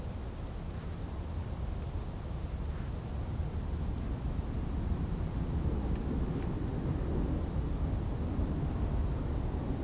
he swaps the batteries fast
Glorieta, NM, USA, June 2018